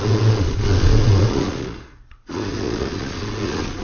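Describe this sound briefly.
Small yellow DC gear motors of a six-wheeled rover robot running at turbo speed, its wheels driving over a wooden floor.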